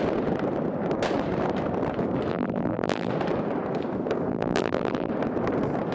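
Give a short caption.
Many fireworks and firecrackers going off at once across a city: a loud, unbroken din of overlapping bangs with frequent sharper cracks.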